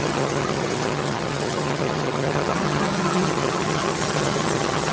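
Heavy rain pelting the car's roof and windshield, heard from inside the cabin as a steady, even hiss.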